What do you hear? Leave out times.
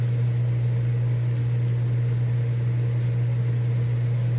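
A metal spoon stirring and scraping dried anchovies around a nonstick frying pan.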